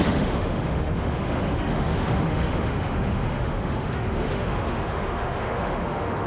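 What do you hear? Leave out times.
Explosion of a missile striking a target barge at sea.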